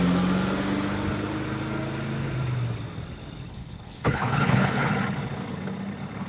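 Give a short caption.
Motor vehicle engine running.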